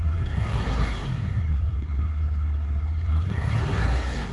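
Kawasaki Ninja 400's parallel-twin engine idling and revved twice, each blip of the throttle rising and falling back to idle, the first about a second in and the second near the end.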